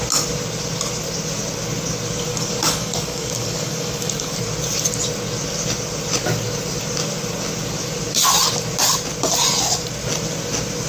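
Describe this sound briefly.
Metal spoon clinking and scraping against a ceramic bowl of rice porridge while eating.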